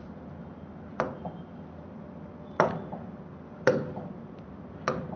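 Stylus tapping on an interactive display screen: five sharp taps, irregularly spaced about a second apart, some with a faint second tick just after.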